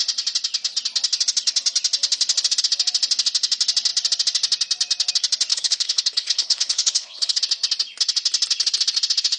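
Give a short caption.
Eurasian tree sparrow giving a loud, unbroken, very rapid chatter of harsh chirps: the agitated 'fighting' call, with only a few brief breaks.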